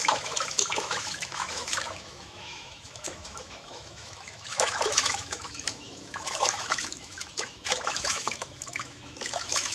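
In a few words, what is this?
water splashing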